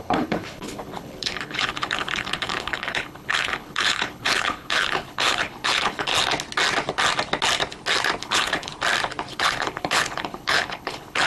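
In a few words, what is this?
socket ratchet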